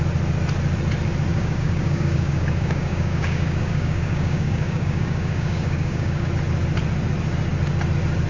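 A car idling: a steady low hum with a few faint ticks.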